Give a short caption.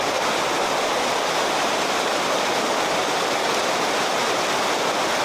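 Steady rush of white water tumbling over the rocks of a jungle waterfall and rapids.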